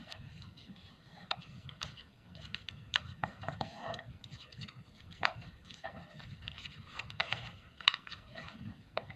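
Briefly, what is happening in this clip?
Origami paper rustling and crackling as fingers fold and crease it, in irregular soft rustles with a few sharper crackles spread through.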